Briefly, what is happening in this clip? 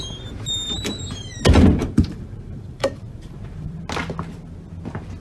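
A door being opened and moved: a few short high squeaks.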